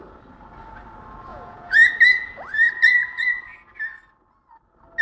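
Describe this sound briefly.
Dog whining and yelping in rough play.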